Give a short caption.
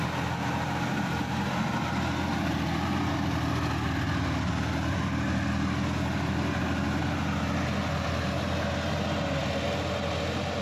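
Sonalika DI-50 RX tractor's diesel engine running steadily under load as it pulls a rotary tiller (rotavator) through a flooded, muddy paddy field to puddle it. It grows louder as the tractor passes close.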